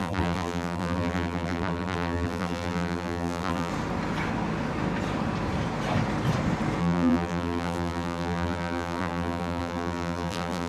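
JCB 3DX backhoe loader's diesel engine running steadily under load while the backhoe arm digs and swings, with occasional metallic clanks. Near the end comes a rattle as soil and stones start to spill from the bucket into the tipper truck's steel bed.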